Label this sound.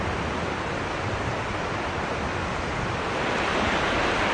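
river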